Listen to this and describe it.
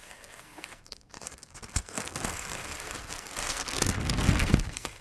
Sound effects > Objects / House appliances
baking-paper-removing
A baking paper being removed from a baking tray. Recorded with Zoom H6 and SGH-6 Shotgun mic capsule.